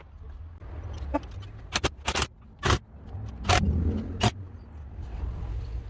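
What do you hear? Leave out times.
Metal engine parts and tools being handled on a bench.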